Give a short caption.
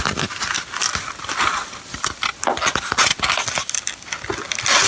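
A sheet of white paper being handled and rolled into a tube, rustling and crinkling with irregular sharp crackles.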